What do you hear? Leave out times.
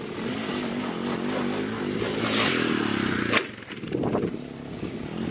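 Quad ATV engine revving as it drives off over corn stubble, fading.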